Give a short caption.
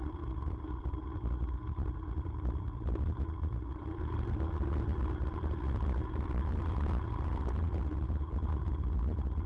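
Yamaha motorcycle running steadily while riding over a rocky dirt track, heard through a low-mounted action camera's microphone with a heavy low rumble of wind and road buffeting.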